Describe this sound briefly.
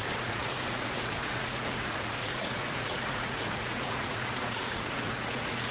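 Steady rain.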